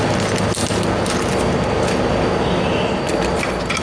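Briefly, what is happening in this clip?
Small zip-lock plastic bag of Hall-sensor ICs handled between the fingers.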